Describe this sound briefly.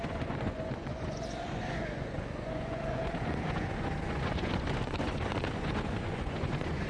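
Go-kart engine running hard as heard from the driver's seat, its pitch wavering up and down with the throttle through the corners, over a steady rush of noise.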